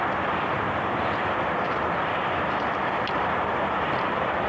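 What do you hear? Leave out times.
Steady outdoor rushing noise with no pitch, at an even level.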